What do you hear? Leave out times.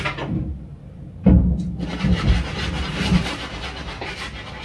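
Quick, dense rubbing strokes as a sneaker is scrubbed.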